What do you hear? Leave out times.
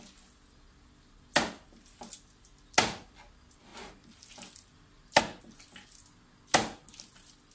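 Hands mixing and squeezing wet minced chicken with chopped prunes on a plate.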